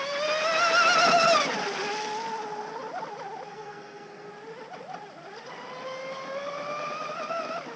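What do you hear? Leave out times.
WLtoys WL913 RC hydroplane with a 2968 3400kv brushless motor on 4S, whining at speed as it laps the water.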